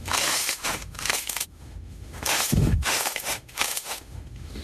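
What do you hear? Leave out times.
Slime being pressed and kneaded by hand: a dense run of wet clicks, pops and crackles as air pockets squeeze out.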